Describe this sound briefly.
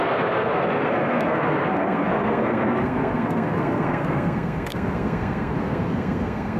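Jet noise of Blue Impulse Kawasaki T-4 twin-turbofan jets passing overhead after a bomb-burst.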